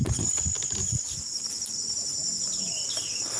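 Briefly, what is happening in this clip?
Insects trilling steadily at a high pitch.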